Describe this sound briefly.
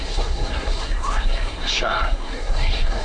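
Distant voices of field hockey players and spectators calling and shouting across the field, in short scattered bursts over a steady low rumble.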